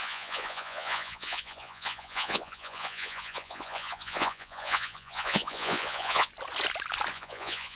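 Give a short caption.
Shallow rocky hill stream trickling and splashing over stones, a steady wash with many small irregular splashes.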